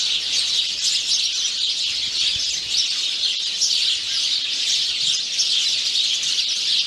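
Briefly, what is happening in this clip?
House sparrows chirping, a steady unbroken chatter of short chirps.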